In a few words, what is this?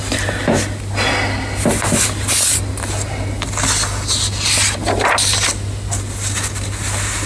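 marker writing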